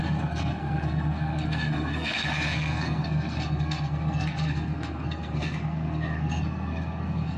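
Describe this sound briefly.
MTZ-1221 tractor's six-cylinder diesel running steadily under load while pulling a tined KShP-6 soil-preparation implement.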